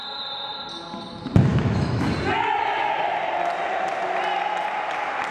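A futsal ball struck hard on an indoor wooden court, a single sharp thud about one and a half seconds in, followed by a long, slowly falling shout and cheering in the hall as the goal goes in.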